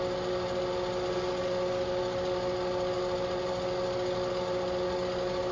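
A faint, steady hum made of two constant tones over a low hiss.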